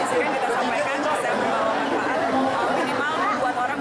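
Speech with overlapping crowd chatter: several people talking at once in a packed group.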